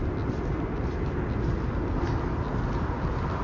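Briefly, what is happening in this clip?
City street ambience heard on foot.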